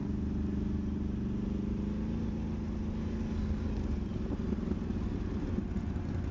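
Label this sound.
ATV engine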